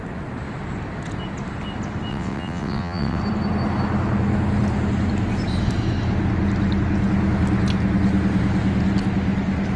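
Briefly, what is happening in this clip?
Waves on the lake washing steadily, with wind.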